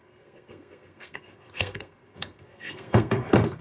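Hard plastic parts of a clip-on fan being handled: a few light clicks, then several louder knocks about three seconds in as the fan body is set down on a table.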